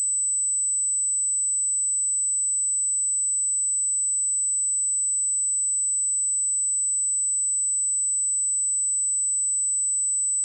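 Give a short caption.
A pure 8 kHz sine-wave test tone at 0 dB, one steady high-pitched tone held unchanged at a very loud level.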